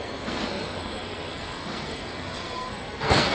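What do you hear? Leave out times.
Car assembly-line factory noise.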